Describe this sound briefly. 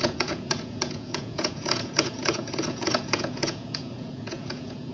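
Green glue slime being stirred in a clear plastic box with a stick, just after mouthwash was added as activator.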